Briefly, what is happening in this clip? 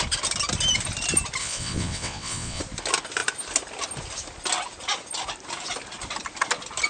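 A row of metal Buddhist prayer wheels in a mani wall, spun by hand one after another.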